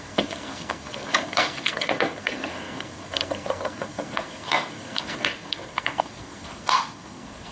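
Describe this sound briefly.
Aluminium cigarette case being handled: a string of small clicks, taps and light metallic clatter as cigarettes are slid in and the lid is opened and closed.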